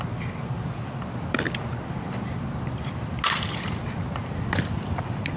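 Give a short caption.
Several sharp knocks from softball play.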